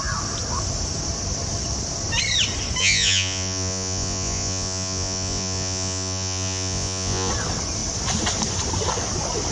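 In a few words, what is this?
birds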